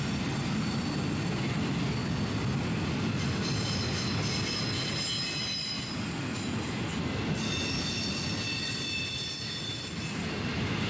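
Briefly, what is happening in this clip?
Intermodal freight cars rolling past on curved track: a steady heavy rumble of steel wheels on rail.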